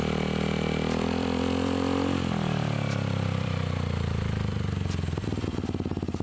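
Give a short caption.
Yamaha Aerox 155's single-cylinder four-stroke engine running through an F2Racing Hexagon Long stainless-steel aftermarket exhaust. It is held at raised revs with the pitch swinging up and down several times.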